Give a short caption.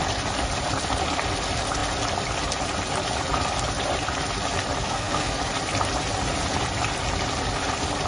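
Chicken korma bubbling and sizzling steadily in a non-stick pot, with fine crackles throughout. The oil has separated on top, and a little water has been added to simmer the chicken until tender.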